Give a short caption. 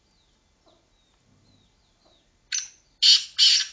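A teetar (francolin) calling.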